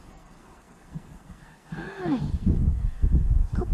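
Low, irregular rumbling on a head-mounted camera's microphone, typical of wind and handling noise. It is quiet at first and grows loud from about halfway. A brief murmured voice comes in near the middle.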